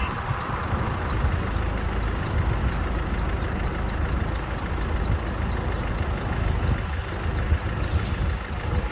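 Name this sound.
tractor engine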